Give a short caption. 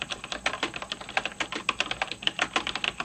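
Fast, steady typing at about 65 words a minute on a 1988 Cherry G80-1000HAD mechanical keyboard with linear Cherry MX Black switches and thick ABS doubleshot keycaps: a dense run of keystrokes and key bottoming-out clacks.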